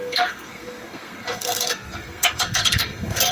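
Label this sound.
metal handling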